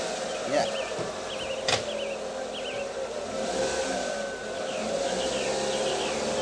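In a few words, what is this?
car engine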